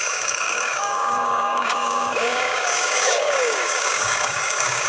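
Electric motors of a model RC excavator whining as it empties its bucket and swings its upper body round, the pitch rising and falling with the load on the motors, over light mechanical rattling.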